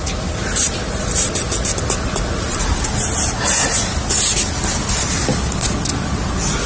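Scratchy rubbing and scraping on the recording phone as it is handled, a string of short scrapes with the loudest a little under a second in and around the middle.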